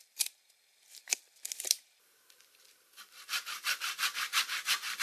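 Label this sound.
hand saw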